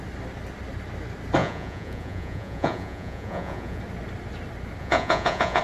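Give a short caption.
A motor vehicle engine running close by.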